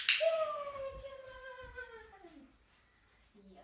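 A dog gives a sharp yelp, then one long howling whine that falls in pitch over about two and a half seconds.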